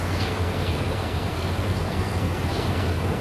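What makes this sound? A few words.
vehicle engine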